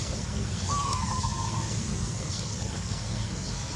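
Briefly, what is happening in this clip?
Three drawn-out animal calls, each held at one steady pitch.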